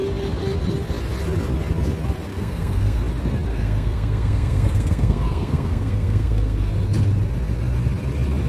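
Road traffic heard from a moving vehicle: a steady low engine and tyre rumble with the noise of cars and motorcycles passing close by.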